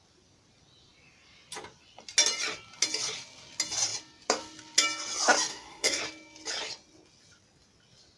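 A metal spatula stirring and scraping frying potatoes in a metal kadai on a gas stove, the pan clanking and ringing with each stroke. The quick run of clanks starts about two seconds in and stops about seven seconds in.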